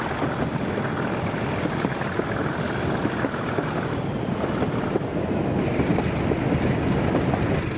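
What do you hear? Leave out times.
Diesel locomotive engine running steadily with a low throb and a high whine.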